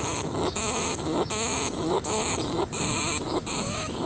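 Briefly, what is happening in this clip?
Large rat trapped in a rusty wire-mesh cage trap, biting and rattling the metal mesh in a run of sharp clicks.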